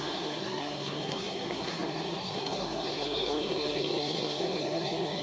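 Maestro MT 6500 two-stroke chainsaw engine running at a steady speed, not revving or cutting.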